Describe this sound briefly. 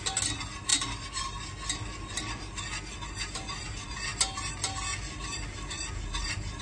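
Wire whisk stirring cacao into hot oat milk in a stainless steel saucepan, its wires scraping and ticking against the metal pan in quick, irregular clicks.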